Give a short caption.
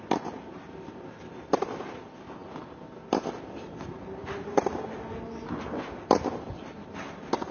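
Tennis racquets striking a ball in a rally drill.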